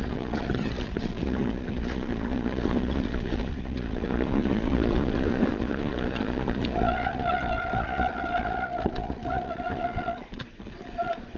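Mountain bike running fast down a rocky trail: wind buffeting the microphone and tyre rumble. A steady low hum runs through the first half, then a higher whine comes and goes in the second half.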